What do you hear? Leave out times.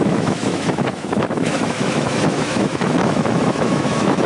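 Brasier Brooklands racing car under way, its engine running steadily beneath heavy wind buffeting on the microphone.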